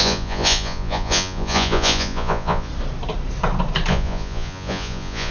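Irregular clicks, knocks and rattles, roughly two a second, from a softbox light and its stand being handled and adjusted.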